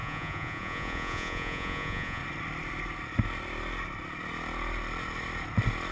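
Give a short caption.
Dirt bike engine running, its pitch rising and falling with the throttle, with several sharp knocks as the bike jolts over the rough ground.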